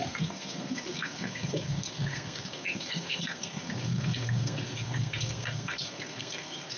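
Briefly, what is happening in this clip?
Rain falling, with many close drops dripping and splashing in an irregular patter over a steady hiss.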